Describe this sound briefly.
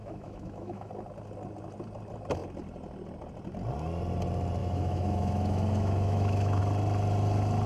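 Dinghy outboard motor idling.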